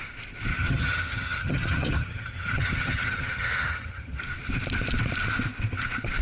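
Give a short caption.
Snowboard sliding and carving over packed snow close to the camera, the edge scrape swelling and easing with each turn, with scattered sharp clicks and knocks from the board and mount.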